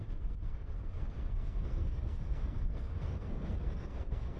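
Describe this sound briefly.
Freight train of covered hopper cars rolling past close by: a steady loud rumble of steel wheels on rail, with clickety-clack clicks as the wheels cross rail joints.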